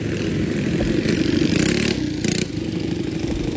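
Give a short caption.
Small gas mini bike engines revving and accelerating hard down a dirt drag strip.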